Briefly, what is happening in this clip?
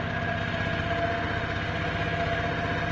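Kubota RT120 power tiller's single-cylinder diesel engine running at a steady, constant speed while pulling a loaded rice trailer stuck in mud.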